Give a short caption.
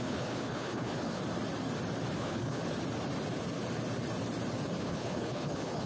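A waterfall with two falls plunging into a rock pool, the water rushing steadily and evenly.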